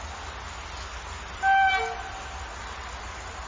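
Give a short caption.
Crickets chirping in a steady high shrill.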